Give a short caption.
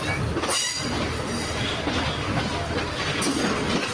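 Passenger train running through a rail yard, its wheels clattering over rail joints and points, with the wheels squealing at times, heard from an open carriage doorway.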